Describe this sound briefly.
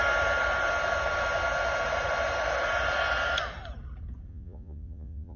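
Handheld heat gun blowing steadily with a thin high whine from its fan motor, shrinking heat-shrink tubing over spliced wire connectors.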